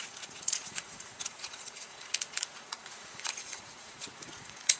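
Small foil packet of wheel-bearing grease crinkling and crackling as it is handled and opened, in scattered sharp clicks, the sharpest near the end.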